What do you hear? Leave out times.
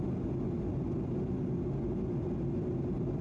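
Steady cabin noise of a Boeing 737-800 in cruise: the low hum of its engines and rush of airflow, heard from a window seat inside the cabin, unchanging throughout.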